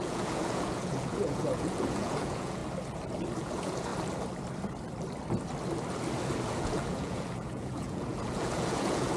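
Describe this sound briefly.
Water rushing and lapping along the hulls of a sailing catamaran moving in light wind, with steady wind noise on the microphone and a couple of small knocks.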